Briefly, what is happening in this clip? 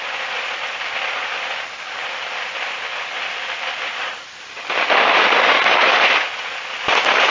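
Aircraft radio static in the headset audio: a faint, even hiss that cuts in and out.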